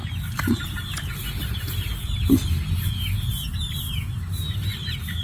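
A pig grunting softly a few times while being scratched, over a steady chorus of many high, quick chirps from birds, each falling in pitch.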